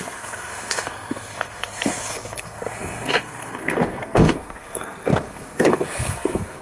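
Doors of a 2007 Toyota Land Cruiser being shut and opened, with several sharp knocks about halfway through, the loudest about four and a half seconds in, amid footsteps and rustling.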